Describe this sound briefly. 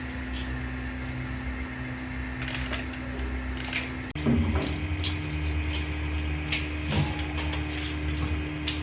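Water simmering in a pot on a gas stove over a steady low hum.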